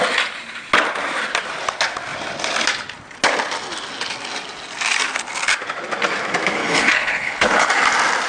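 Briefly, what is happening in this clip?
Skateboard wheels rolling on concrete and asphalt, broken by sharp clacks of boards popping and landing, several times over.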